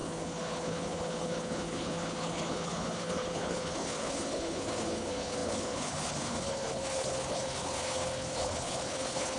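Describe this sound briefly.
Twin 50 hp outboard motors driving a passenger boat under way, with water rushing in the churned wake.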